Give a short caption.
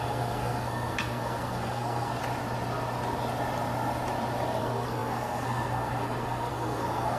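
Steady hum and rushing noise of a ventilation fan.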